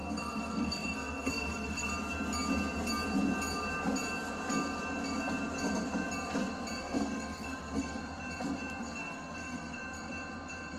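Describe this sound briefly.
CSX diesel locomotive's air horn blowing for a road crossing.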